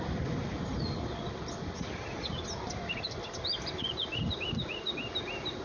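A songbird singing a string of quick chirps and short whistled notes, ending in a run of short repeated notes, over a low rumble of wind on the microphone.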